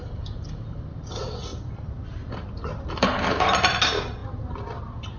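Spoon and fork clinking against a plate a few times, with a louder burst of close-up chewing a little past the middle.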